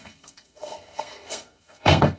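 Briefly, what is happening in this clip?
Scattered handling noises: soft knocks and rustles.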